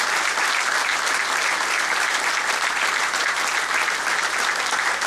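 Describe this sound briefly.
Large audience applauding, a dense steady clapping that holds at one level without letting up.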